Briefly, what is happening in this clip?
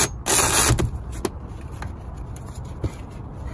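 Aerosol spray can hissing in bursts.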